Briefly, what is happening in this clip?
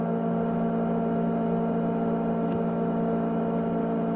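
A 500 GB USB external hard disk drive running with a steady hum made of several constant tones.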